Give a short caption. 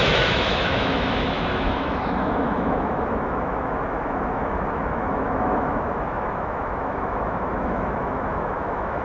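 Airbus A380's four jet engines on final approach.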